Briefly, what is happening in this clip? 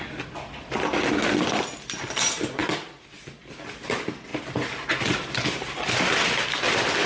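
Cardboard shipping box being cut and torn open by hand, in repeated bursts of tearing and rustling.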